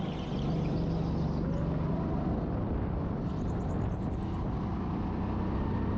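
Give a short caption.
Go-kart engine running at full throttle and easing off in turn.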